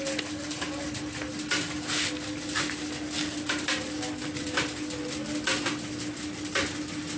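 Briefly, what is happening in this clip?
Several small plastic-bladed mini ceiling fans running.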